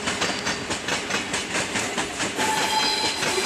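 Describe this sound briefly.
SBB Re 460 electric locomotive and its Intercity coaches rolling through the station tracks: wheels clattering over the points.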